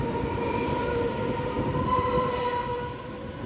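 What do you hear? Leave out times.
Central Railway suburban EMU local train pulling out. The whine of its electric traction motors rises steadily in pitch as it gathers speed, over the rumble of its wheels on the rails.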